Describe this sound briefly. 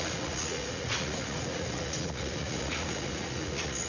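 Coal wagons of a KiwiRail freight train rolling past at close range: a steady heavy rumble of steel wheels on rail, broken several times by bursts of high-pitched wheel squeal.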